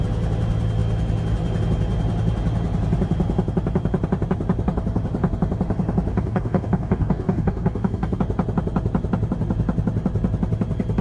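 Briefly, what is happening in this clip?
Helicopter engine and rotor noise heard from inside the cabin.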